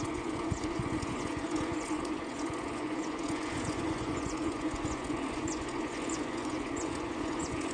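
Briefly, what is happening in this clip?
Mountain bike rolling along asphalt, its tyres giving a steady hum.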